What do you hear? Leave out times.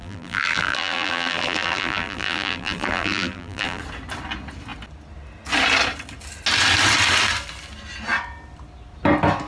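Roasted peanuts rattling against a metal baking tray and in a plastic colander, in several long bursts of clattering with a few sharp clicks in between. The peanuts are being rubbed and shaken to loosen and shed their papery red skins.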